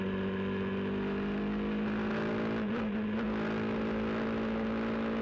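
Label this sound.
quad bike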